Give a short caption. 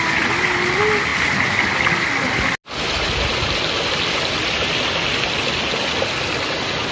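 Hot spring water pouring and splashing steadily from a stone fountain and outlet pipe into a tiled bathing pool.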